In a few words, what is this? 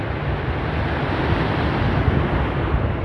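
jet airliner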